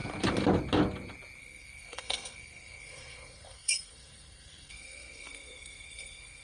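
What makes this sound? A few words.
seat lid; crickets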